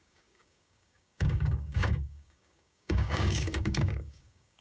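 Two bouts of dull thumps and rubbing, each about a second long, the first about one and a half seconds in and the second about three seconds in: handling noise as the recording phone is grabbed and moved.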